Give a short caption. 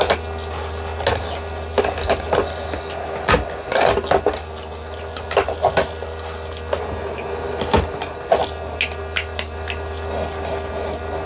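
Toy kitchen sink's little water pump running with a steady hum while its faucet trickles water.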